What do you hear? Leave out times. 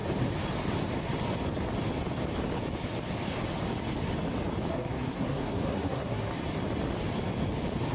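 An ATR 72 turboprop's Pratt & Whitney PW127 engine running steadily while the aircraft stands parked for boarding: a constant low rumble with a thin high turbine whistle on top. The propeller in view stands still, which fits the engine being run in hotel mode with its propeller braked.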